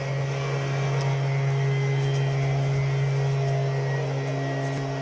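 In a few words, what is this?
hum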